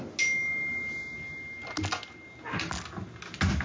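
A door shutting with a loud thud near the end, after a few lighter knocks and handling sounds. Earlier there is a steady high tone lasting about a second and a half.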